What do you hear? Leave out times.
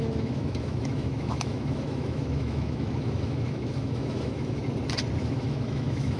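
Steady low rumble of supermarket background noise, with a few faint clicks.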